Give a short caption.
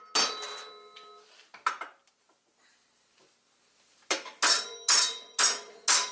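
Hammer striking flat steel stock held in a bench vise, bending it into L brackets.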